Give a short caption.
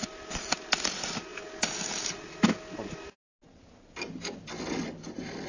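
Steel brackets and parts knocked, scraped and clinked together while being fitted to a small pulley-driven air compressor on a steel welding table.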